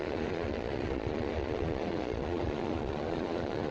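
Ocean surf breaking and washing up over the sand: a steady rushing noise, with wind buffeting the microphone.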